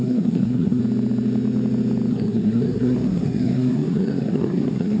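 Electric motors and propellers of a TBS Discovery quadcopter humming steadily in flight, several tones at once, their pitch shifting a little just after the middle as the motor speeds change.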